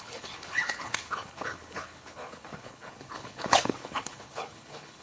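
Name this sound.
dog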